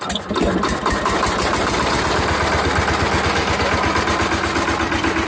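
VST Shakti 130 DI power tiller's single-cylinder diesel engine catching on the hand crank about half a second in, then running steadily with an even firing beat.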